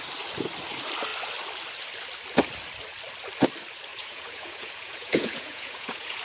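Shallow stream water flowing and rippling over stones, with four sharp knocks spread through it, the loudest two about a second apart near the middle.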